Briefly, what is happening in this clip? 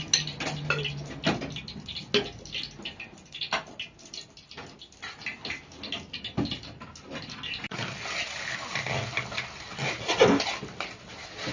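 A metal spoon clinking and scraping against a metal frying pan and a jar as eggs are stirred over a gas burner, in scattered irregular clicks and knocks, under a light frying hiss.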